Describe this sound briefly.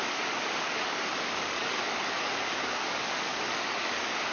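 Steady rushing of river water flowing over and around rocks.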